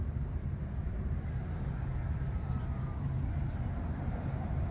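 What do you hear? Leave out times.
Steady low rumble of city road traffic, with faint voices of passers-by.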